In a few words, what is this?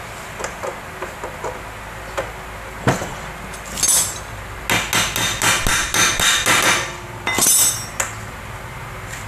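metal parts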